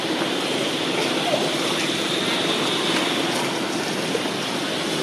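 Steady outdoor background noise: an even hiss with a constant high drone running through it and no distinct event standing out.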